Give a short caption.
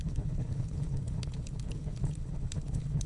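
Wood fire burning in a tent wood stove.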